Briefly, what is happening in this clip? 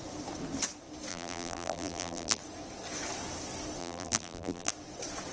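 Hand mixing marinated raw chicken pieces in a large aluminium pot: wet squelching with about five sharp slaps as the meat is turned over, over a steady background hum.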